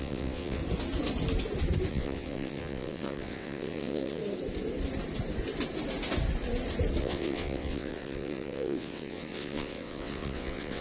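Domestic pigeons cooing over and over, with a few low bumps around one and a half and five and a half seconds in.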